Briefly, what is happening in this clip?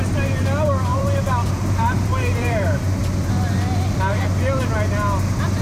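Steady engine and propeller drone heard inside the cabin of a small jump plane climbing toward jump altitude.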